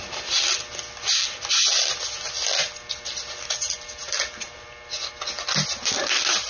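Knife cutting and scraping into brittle foam padding in short, uneven strokes, with a quieter pause midway and a quick run of strokes near the end.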